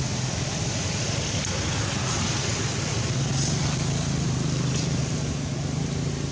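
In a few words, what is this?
engine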